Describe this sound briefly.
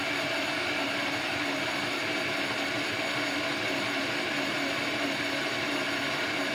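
Electric stand mixer's motor running steadily as its dough hook kneads stiff roti atta dough, a hum with many steady tones.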